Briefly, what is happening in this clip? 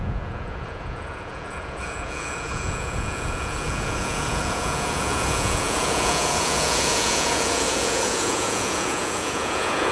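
Freight train of tank wagons passing close by.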